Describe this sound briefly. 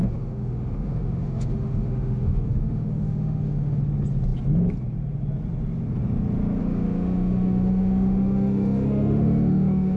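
Ford Mustang Bullitt's 5.0-litre V8 accelerating hard through the gears, its note rising and dropping back with each shift.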